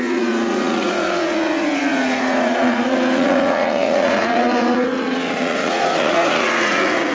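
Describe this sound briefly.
Several 1000cc superbikes racing past at high revs, their engine notes overlapping and repeatedly rising and falling in pitch as the riders accelerate out of corners and brake into them.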